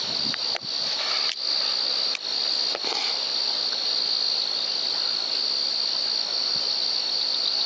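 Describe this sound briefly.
Steady high-pitched chorus of crickets trilling.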